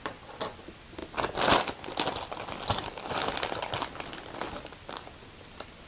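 Clear plastic bag crinkling as a hand rummages through costume jewelry inside it, with scattered small clicks of pieces knocking together. It is loudest about one and a half seconds in.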